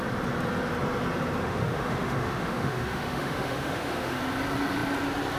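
Vehicle engine running steadily with a low drone, heard from inside a car's cabin while driving slowly.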